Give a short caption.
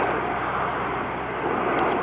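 Boeing 757-225 twin-engine jet airliner flying past overhead, a steady jet roar that swells and eases several times.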